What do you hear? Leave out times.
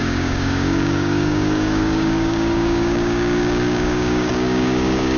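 Red Cat CT70-clone mini bike's small single-cylinder engine running under way at a steady pitch.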